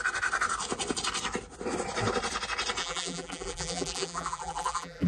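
Manual toothbrush scrubbing teeth in quick back-and-forth strokes. A single thump near the end.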